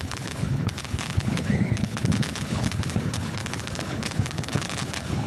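Consumer fireworks going off: a dense, irregular stream of sharp crackles and pops over a continuous low rumble of bangs.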